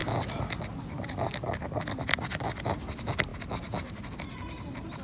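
A Shih Tzu tugging and gnawing on a wooden stick: irregular scratching and scraping as the stick grinds in its teeth. The sharpest scrape comes right at the start.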